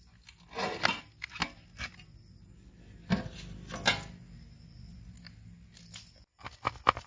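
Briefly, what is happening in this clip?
Metal scraping and a couple of clanks as an aluminium lid is pried free of its dough seal and lifted off a cake pan. Later, a quick run of small clicks and scrapes as a knife cuts around the edge of the baked cake on a metal plate.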